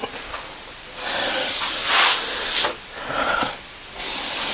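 Sponge drawn in long single pulls along an oak tabletop, evening out a wet grey tint finish. Soft swishing strokes: a long one starting about a second in, then two shorter ones.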